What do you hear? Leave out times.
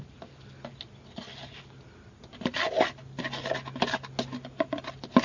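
Scattered light knocks, taps and clatter of building materials and tools being handled, with some rustling.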